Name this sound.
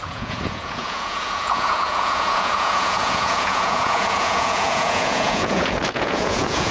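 train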